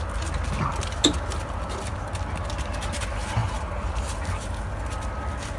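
Two young Tibetan Mastiffs play-fighting: scuffling and paw clicks on paving, with a few short growls and whimpers and one sharp yelp-like cry about a second in.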